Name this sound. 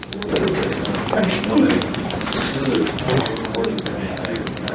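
computer keyboard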